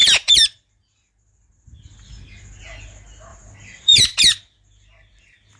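Pet parakeet giving two loud, shrill double squawks: one pair right at the start and another about four seconds in.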